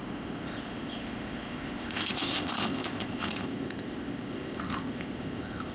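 Foil snack bag of Twisties crinkling as it is handled, a burst of crackling about two seconds in and two short rustles near the end, over a steady low hum.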